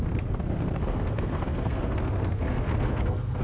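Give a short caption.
Triumph 900cc motorcycle running along at road speed, its engine rumble mixed with heavy wind buffeting on the microphone.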